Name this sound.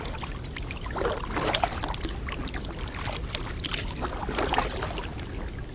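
kayak paddle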